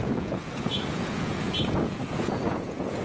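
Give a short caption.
A motorbike running while being ridden, with steady engine and road noise.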